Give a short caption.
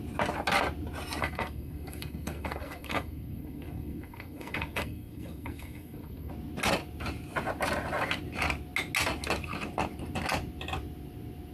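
Hard plastic parts of a Trumpeter F-14 Tomcat scale model kit clicking, tapping and knocking together as the fuselage and engine nacelles are handled and test-fitted. The clicks come irregularly, some in quick clusters.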